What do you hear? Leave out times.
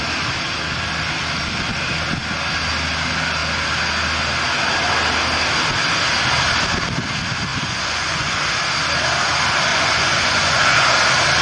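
Boeing 747 freighter's jet engines running at taxi power: a steady high whine over engine rush, growing louder as the jumbo turns toward the microphone.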